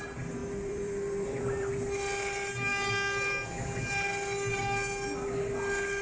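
Four-spindle CNC router carving wooden gunstock blanks: its spindles whine at a steady high pitch while the bits cut the wood, with a rougher hissing cutting noise that swells twice and fades.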